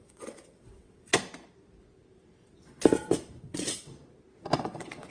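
Ice cubes tipped from a stainless steel ice bucket into a blender jar of watermelon chunks: a handful of separate clinks and knocks with short pauses between them.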